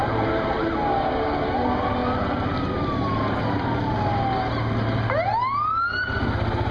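Emergency vehicle siren wailing, slowly rising and falling over a low engine rumble. About five and a half seconds in it sweeps up quickly once and cuts off, and a small utility vehicle's engine is then heard running close by.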